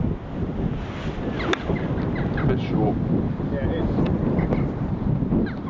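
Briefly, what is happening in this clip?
Wind buffeting the microphone throughout.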